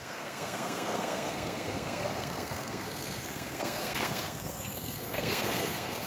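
Sea surf washing up the beach in a steady rush, with two brief knocks about four seconds in.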